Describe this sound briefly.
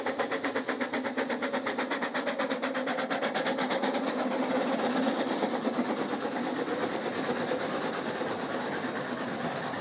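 Ffestiniog Railway Double Fairlie 0-4-4-0T steam tank locomotive working a passenger train, its exhaust beating in a fast, even rhythm.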